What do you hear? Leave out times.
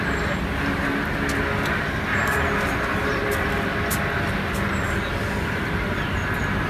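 Steady wind rumble buffeting the microphone, with faint high chirps now and then.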